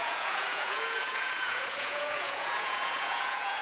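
Audience applauding steadily, a dense continuous clapping.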